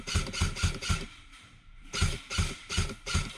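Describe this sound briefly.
Airsoft gun firing long runs of rapid shots.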